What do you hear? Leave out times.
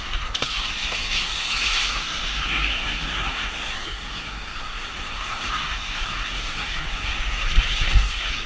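Snowboard sliding over hard, icy snow: a steady scraping hiss that rises and falls with the turns, with wind rushing over a helmet-mounted microphone.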